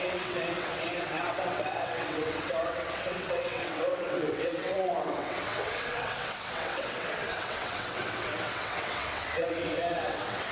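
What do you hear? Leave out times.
Several 1/10 scale two-wheel-drive electric RC buggies racing on an indoor dirt track. Their 17.5-turn brushless motors whine, rising and falling in pitch as they throttle up and slow through the corners, over a steady rush of tyres on dirt.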